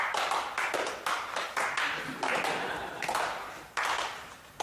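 A small group of men clapping their hands, uneven claps several a second, ending with a last clap near the end.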